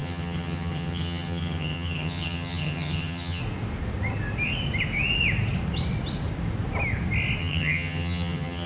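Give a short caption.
Songbirds singing in short, varied phrases, several times over, with a steady low background rumble underneath.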